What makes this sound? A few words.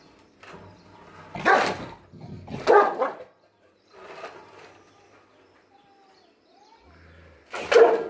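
dog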